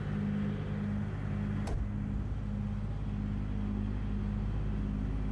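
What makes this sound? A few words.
car door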